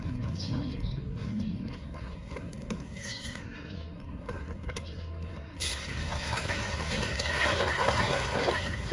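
Water poured from a stainless steel jug into a large metal cooking pot. The splashing starts about five and a half seconds in, builds, then trails off a few seconds later.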